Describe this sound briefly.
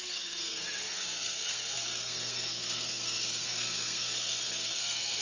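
Table saw running and ripping plywood.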